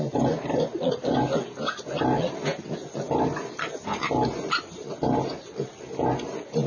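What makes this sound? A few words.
pig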